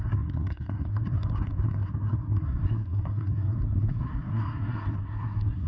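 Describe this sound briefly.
Mountain bike rolling over rough dirt: steady rumble of tyres and wind buffeting the camera microphone, with frequent small rattles and clicks from the bike.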